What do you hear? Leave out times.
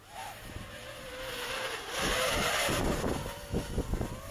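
Small quadcopter drone flying, its motors a faint wavering whine.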